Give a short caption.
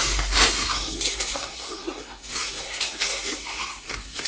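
Rustling and scuffing footsteps of several children on a concrete porch, picked up by a security camera's hissy microphone.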